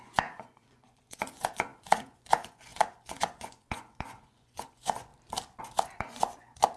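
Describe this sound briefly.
Chef's knife chopping green onion (daepa) on a wooden cutting board.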